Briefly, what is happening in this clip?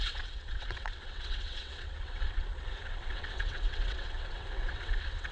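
Mountain bike descending a dirt trail at speed, heard on a bike-mounted camera: wind buffeting on the microphone over the rolling of the tyres and the rattle of the bike.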